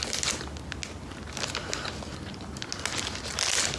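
Foil snack-bar wrapper crinkling faintly as it is handled and peeled back, a few scattered crackles with a louder burst near the end.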